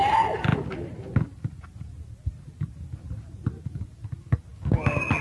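A basketball bouncing on an outdoor asphalt court: a handful of separate dull thumps at irregular spacing rather than a steady dribble.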